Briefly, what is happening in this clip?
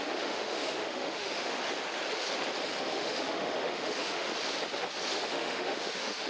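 Wind on the microphone over choppy sea water, an even rushing noise.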